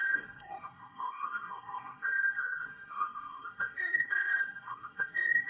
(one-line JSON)
{"title": "femme fatale at elektra - Goin' To Leave You Blues - Big Boy Cleveland", "latitude": "50.95", "longitude": "6.96", "altitude": "55", "timezone": "GMT+1"}